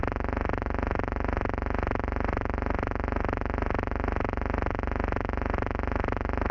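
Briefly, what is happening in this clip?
A steady, unchanging electrical buzz with many evenly spaced overtones, pulsing faintly and regularly.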